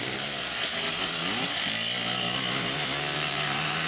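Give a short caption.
Engine of a 250-class race quad being ridden hard, its pitch rising and falling again and again as the rider works the throttle and gears.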